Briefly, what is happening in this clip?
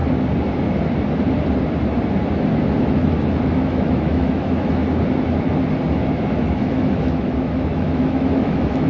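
Car driving along a road: steady tyre and engine noise with a low, steady hum.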